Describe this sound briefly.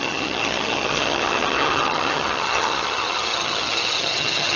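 Ridable live steam miniature railway train passing on its track.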